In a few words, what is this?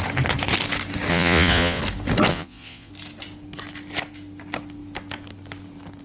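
paper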